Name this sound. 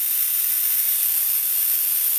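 compressed air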